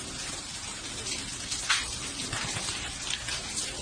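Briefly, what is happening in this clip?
A large flock of domestic pigeons bustling in a loft: a steady noisy rustle of wings and movement, full of sharp clicks and wing claps.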